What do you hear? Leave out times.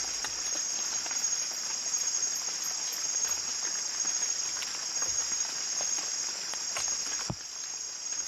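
Steady high-pitched shrilling of a rainforest insect chorus, with a few faint clicks.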